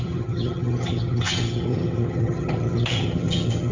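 Plastic magnetic building-toy rods and balls snapping together and knocking, heard as several sharp clicks, the loudest about three seconds in, over a low steady hum.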